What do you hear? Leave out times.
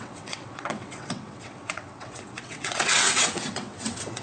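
Blue painter's tape being peeled off an insulation pad on a metal panel.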